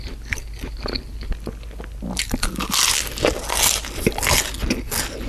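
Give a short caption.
Close-miked eating of breakfast food.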